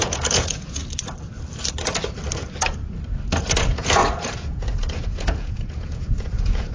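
Irregular clicking and rustling of insulated wires being pulled and worked through a zip-tied bundle inside a heat pump's sheet-metal control box.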